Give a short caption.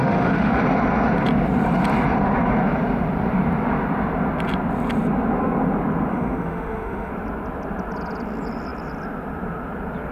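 Airbus A320-232's twin IAE V2500 turbofans running at takeoff thrust as the jet climbs away, with a faintly falling whine.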